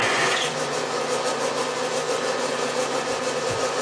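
Bridgeport milling machine running a 3/4-inch high-speed steel end mill at about 1115 RPM, cutting a slot as the table feeds across: a steady motor and spindle hum with a rough cutting sound. A higher cutting whine drops away less than a second in.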